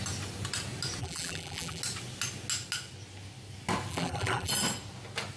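A metal spoon tapping against the edge of a small bowl, about ten light clinks at roughly three a second, knocking mashed black beans off onto pork ribs. Then a few louder clatters as the bowl and spoon are set down on a stainless steel sink ledge.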